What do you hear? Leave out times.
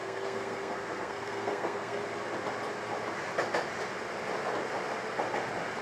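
Kotoden Kotohira Line electric train running along the track, heard from the driver's cab: a steady rumble of wheels on rail under a steady hum, with a few clacks as the wheels pass over rail joints.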